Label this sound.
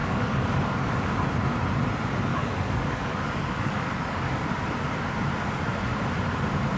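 car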